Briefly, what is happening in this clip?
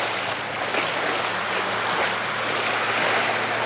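Propeller aerobatic plane's engine droning.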